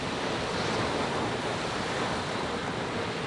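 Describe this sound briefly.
Steady, loud noise of a storm: wind, rain and rough surf breaking on the shore.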